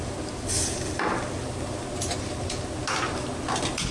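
Starch slurry being stirred in a bowl, the utensil knocking against the bowl in a few sharp clicks, over a steady low background noise.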